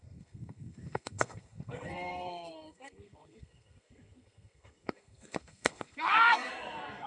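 Cricket players shouting on the field: a drawn-out call about two seconds in, and loud high shouts near the end. A sharp knock comes about a second in, with a few more just before the final shouts.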